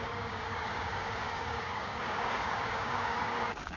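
Steady road and engine noise inside a moving car's cabin, with a faint steady hum. It cuts off abruptly near the end, and a couple of sharp clicks follow.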